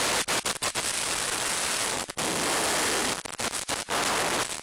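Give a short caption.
Wind rushing over a phone's microphone and overloading it, on a Honda NX4 Falcon single-cylinder motorcycle ridden flat out at high speed.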